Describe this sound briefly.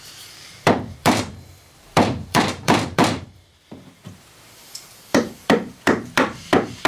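Rhythmic rubbing strokes of a hand tool over the epoxy-coated fibreglass hull of a plywood canoe.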